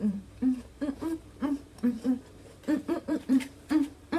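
A woman humming a tune in short, separate notes, about three a second, with the pitch stepping up and down.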